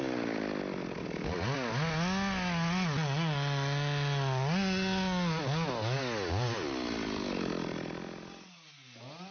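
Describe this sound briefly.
Stihl chainsaw cutting through the trunk of a felled mango tree, its engine screaming at full throttle under load and dropping back in pitch between cuts.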